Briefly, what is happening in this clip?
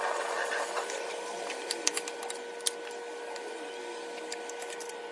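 Kitchen knife slicing green bell peppers on a plastic cutting board.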